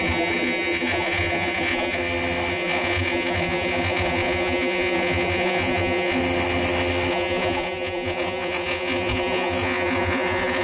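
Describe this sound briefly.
Electric pressure washer's motor and pump running steadily as it sprays.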